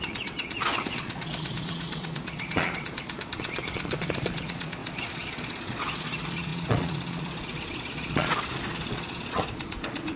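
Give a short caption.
Pop-up lawn sprinkler head ticking rapidly and evenly as it throws its jet of water, over the hiss of the spray. The ticking comes and goes in runs.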